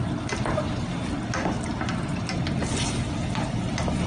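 A spatula stirring ground beef and peas in brown gravy in a stainless steel skillet, its edge tapping and scraping the pan at irregular intervals over a low steady background.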